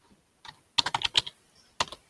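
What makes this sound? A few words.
keyboard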